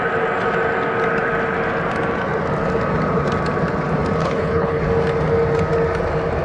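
O gauge model train running on the layout: a steady rumble and hum with faint scattered ticks from the wheels on the track.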